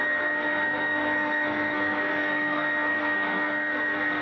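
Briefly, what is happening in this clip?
Induction furnace plant running: a steady electrical hum and high-pitched whine made of several constant tones over a dense rushing noise.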